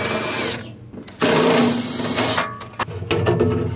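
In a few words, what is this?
power drill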